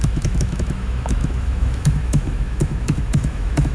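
Typing on a computer keyboard: irregular keystrokes, a few of them louder, over a steady low hum.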